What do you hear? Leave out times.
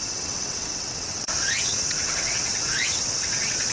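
A cicada singing.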